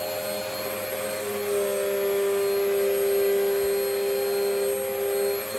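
A bagless upright vacuum cleaner running steadily, its motor whining with a hum. From about one and a half seconds in until just before the end, it gets louder and a lower hum comes in.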